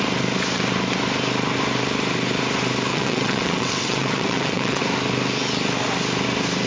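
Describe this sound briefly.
A small engine running steadily at a constant speed, with no change in pitch or level.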